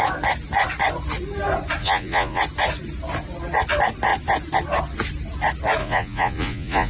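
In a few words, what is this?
pencil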